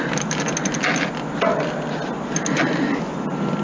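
Bicycle rear freewheel ticking as the rear wheel is spun by hand: a quick, even run of light clicks in the first second, then a few scattered clicks and knocks as the bike is handled.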